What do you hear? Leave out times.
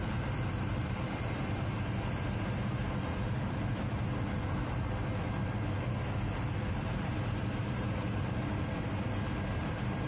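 Steady drone of an Ashok Leyland 180 HP truck's diesel engine and road noise, heard from inside the cab while cruising on the highway.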